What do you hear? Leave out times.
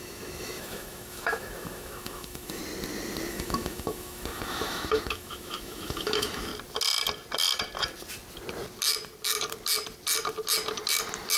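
Socket ratchet clicking in bursts as water pump bolts are run in.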